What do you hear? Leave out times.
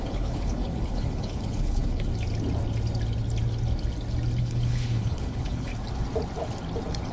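Steady rushing background noise, like flowing water, over a low steady hum.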